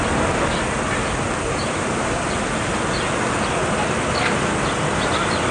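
Steady outdoor background noise with a few faint, short high chirps scattered through it.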